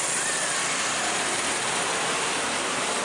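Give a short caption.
Steady road traffic noise at close range: a Mitsubishi Fuso flatbed truck's diesel engine running as it rolls slowly past, mixed with motorbikes.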